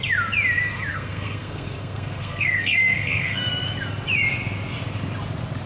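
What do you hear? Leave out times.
Birds calling and singing.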